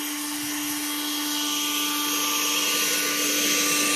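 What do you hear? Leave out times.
Battery-powered electric garden tool motor running at a steady high speed.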